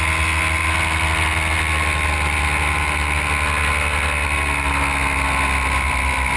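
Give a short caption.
Powered paraglider's Simonini two-stroke engine and propeller running steadily in flight.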